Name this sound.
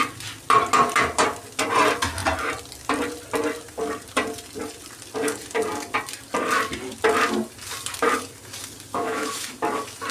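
spatula scraping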